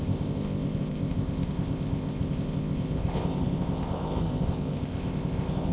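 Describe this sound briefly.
Lamborghini Aventador SVJ's V12 with a Novitec exhaust, pulling away from idle.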